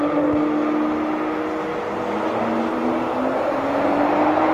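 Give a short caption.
Supercar engines accelerating hard, the pitch climbing and dropping back with each upshift, in several runs that cut abruptly from one to the next.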